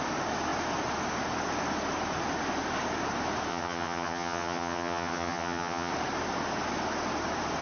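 Shallow river rushing over rocky rapids: a steady, even rush of water.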